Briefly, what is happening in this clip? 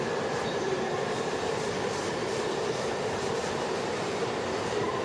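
A Shinkansen train, an E2 series set coupled to an E3 series, running past a platform in an underground station.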